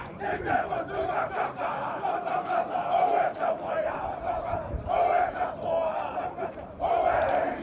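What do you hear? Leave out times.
A rugby team performing a haka: many young men's voices shouting and chanting in unison, with sharp slaps and stamps.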